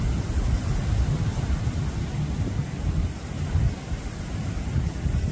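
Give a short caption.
Strong gusty wind buffeting the phone's microphone: a loud low rumble that swells and eases in gusts over a steady hiss.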